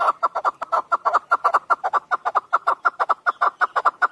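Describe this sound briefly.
Chukar partridge calling: two long runs of rapid, evenly repeated clucking notes that build in loudness.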